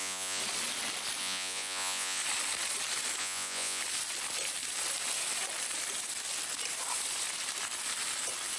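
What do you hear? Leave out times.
Hot oil sizzling steadily in a wok as pieces of goat meat fry in it.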